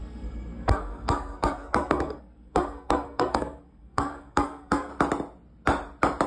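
Wooden bat mallet knocking repeatedly on the face of a new Kashmir willow cricket bat: sharp knocks, each with a short ringing ping, about eighteen strikes in quick uneven groups starting about half a second in. It is the mallet test of the bat's ping, the sound the maker judges the willow by.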